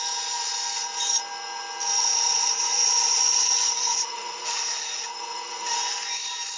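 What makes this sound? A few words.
bandsaw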